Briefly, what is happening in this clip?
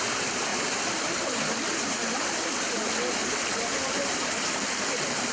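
Steady rushing and splashing of spring water falling in thin streams from a small waterfall spout onto the stones below.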